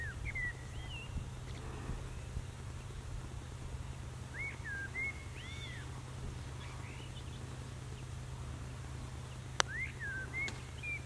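A small bird chirping in short rising and falling notes, in three brief bouts, over a steady low rumble. About nine seconds in comes a single sharp click: a putter striking a golf ball.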